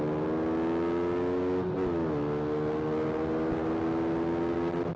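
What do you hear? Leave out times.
Motorcycle engine pulling through the gears.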